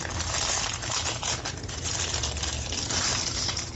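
Packaging crinkling and rustling as a charging cable is unwrapped by hand, with a few sharper crackles.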